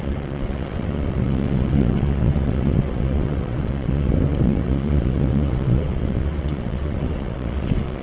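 Wind buffeting a small action camera's microphone high up on a building's edge: a gusty low rumble that eases a little about seven and a half seconds in.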